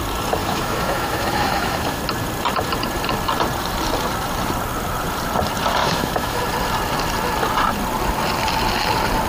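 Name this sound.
RC car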